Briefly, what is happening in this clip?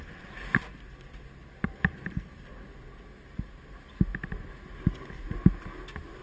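Chairlift boarding and ride.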